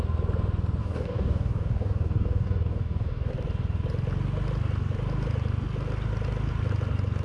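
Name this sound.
vehicle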